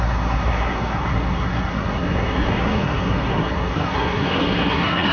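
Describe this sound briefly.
Boeing 757-200 climbing out after takeoff. The sound of its twin turbofan engines grows steadily louder as it passes overhead, with a high whine that slowly falls in pitch.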